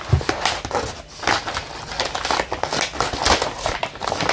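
Brown paper bag rustling and crinkling in irregular crackles as it is handled and stood upright, with one soft low thump near the start.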